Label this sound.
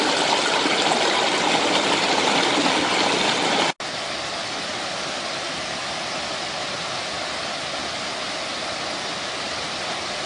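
stream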